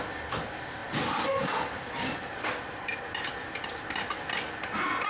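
Crockery and utensils clinking and knocking on a kitchen counter as cups and dishes are handled, with a short burst of clatter about one and a half seconds in. A high voice calls out near the end.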